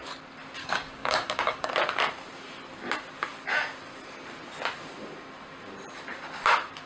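Kinetic sand and plastic toy moulds being handled: a run of short, soft crunching rustles as a sand cupcake is worked out of a plastic cupcake mould, then one sharp click near the end, the loudest sound.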